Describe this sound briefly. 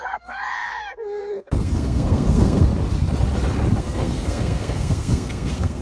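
A few short wordless cries from a person's voice, each rising and falling in pitch.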